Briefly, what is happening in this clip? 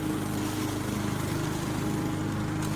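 Honda walk-behind lawn mower's single-cylinder four-stroke engine running steadily under load as it mows through leaf-covered grass. A constant drone that holds its pitch and level.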